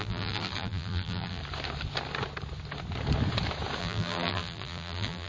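Rustling and scattered clicks of a woven plastic sack and a nylon fish net being handled, over a low, uneven rumble like wind on the microphone.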